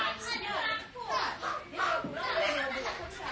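Speech: people talking, with chatter of several voices in the background.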